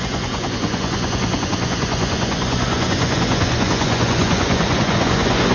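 Mil Mi-8-family helicopter passing low overhead. Its rotor blades chop fast and evenly over a steady turbine hum with a thin high whine, and the sound grows gradually louder.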